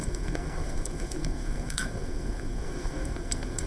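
Temporary clear plastic retainer being worked on the lower teeth by hand, making a few soft clicks and one sharp snap about halfway through.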